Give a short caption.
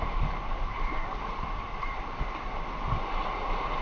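Shallow sea water lapping and sloshing around a camera at the water's surface, with wind buffeting the microphone in a steady low rumble.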